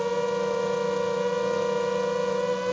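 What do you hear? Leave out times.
Quadcopter's electric motors and propellers whining steadily.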